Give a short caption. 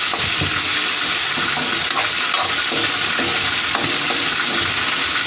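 Meat and tomatoes sizzling steadily in a frying pan over a gas flame, with a spatula stirring and scraping through the food now and then.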